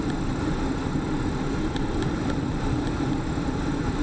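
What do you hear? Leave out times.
Steady drone of a small single-engine propeller plane in low flight, heard from the aircraft itself: engine and propeller noise mixed with rushing airflow.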